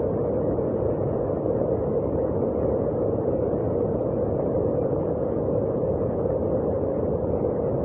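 Heavy rain falling, a steady, even rushing noise with no separate drops, knocks or thunder.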